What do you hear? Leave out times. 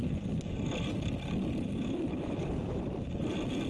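Fishing boat's engine running steadily under a constant rush of wind and sea. Several faint high tones waver in and out above it.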